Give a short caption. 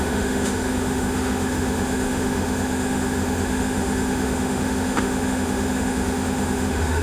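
Steady low electrical hum with faint background noise, with a few faint ticks along the way.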